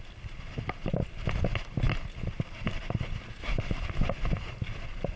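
Mountain bike rattling and clanking as it rolls over a rocky dirt trail: irregular sharp knocks, a few much louder jolts where the wheels hit rocks, over a low rumble of tyres on dirt.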